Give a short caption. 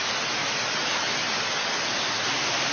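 Rainwater runoff rushing and splashing down flights of stone steps in a steady, loud torrent.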